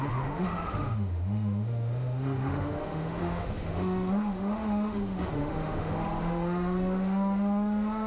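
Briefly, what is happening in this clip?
Lada 2107 1.3 kit car's four-cylinder rally engine heard from inside the cabin under hard acceleration, its pitch climbing through each gear and dropping sharply at every upshift, with lifts off the throttle for corners, several times over.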